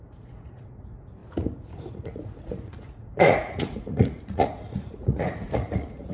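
A Boxer dog pouncing on and mouthing a pink latex pig toy. After a quiet start and one knock, a rapid run of short, loud noises begins a little past three seconds in, from the toy being grabbed and the dog at play.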